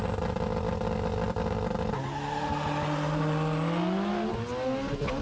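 Drag cars at the start line, engines held at high revs, then launching about two seconds in and accelerating hard down the strip, the revs climbing steadily.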